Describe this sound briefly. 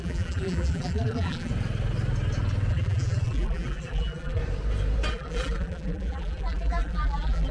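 A rooster crowing over a steady low rumble of outdoor street noise.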